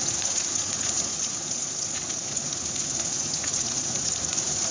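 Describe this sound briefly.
Battered squid rings deep-frying in oil in a frying pan.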